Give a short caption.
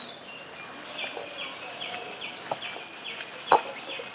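Hand-turned stone grinder, a conical stone rolled in a round stone basin, grinding mutton and soaked rice, with a few sharp knocks of stone on stone. Birds chirp around it, including a quick run of repeated chirps and a higher warbling phrase.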